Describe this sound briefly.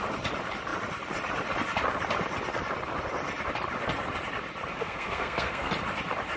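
Steam-hauled passenger train running along the line, heard from an open carriage window: a steady rumble of wheels on rail with scattered clicks.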